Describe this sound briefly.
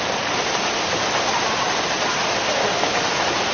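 Steady, even hiss of running or falling water.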